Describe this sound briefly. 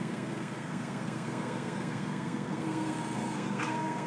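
An 8-tonne 360 excavator's diesel engine runs steadily while it drives a hydraulic pipe-pushing attachment shoving 280 mm HDPE pipe.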